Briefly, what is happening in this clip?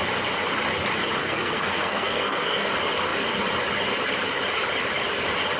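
Night insects chirping steadily, a regular high pulsing over a continuous high hiss of chirping.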